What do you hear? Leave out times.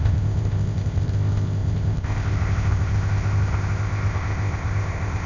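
Massey Ferguson 245 tractor engine running at a steady speed while it drives a rear rotary tiller through the garden soil.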